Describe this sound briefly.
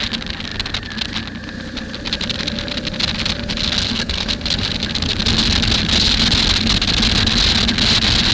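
Motorcycle riding along at road speed: a steady engine note under loud wind rush and buffeting on the bike-mounted microphone.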